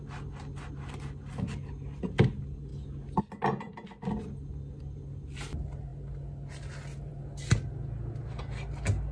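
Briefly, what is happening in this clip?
A knife cutting a bread roll on a wooden chopping board, with a few sharp knocks.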